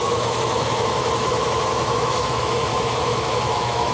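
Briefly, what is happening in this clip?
Lagler Trio three-disc floor sander starting up.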